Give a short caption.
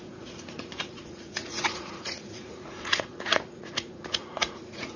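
Magic: The Gathering trading cards being slid and flicked one at a time from the front of a hand-held stack to the back.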